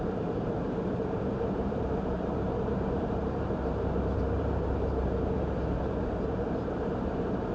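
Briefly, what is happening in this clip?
Steady road and engine noise heard inside a moving car.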